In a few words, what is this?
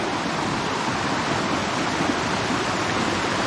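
waterfall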